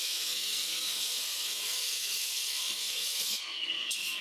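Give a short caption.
Three-phase electric Dr Bender diamond hand saw cutting reinforced concrete under load: a steady, high-pitched whine with grinding.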